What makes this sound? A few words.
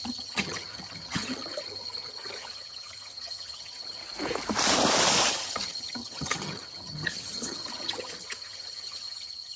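bucket pour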